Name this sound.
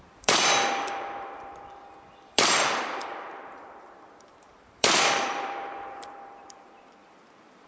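revolver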